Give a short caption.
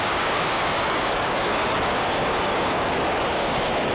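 A high-power rocket motor ignites and lifts off.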